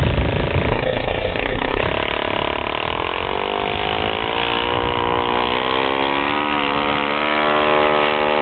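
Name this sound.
model aircraft engine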